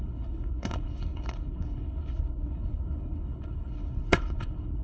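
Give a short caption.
Small clicks and rustles of plastic being handled as a trading card is sleeved and slid into a rigid plastic toploader, over a steady low hum.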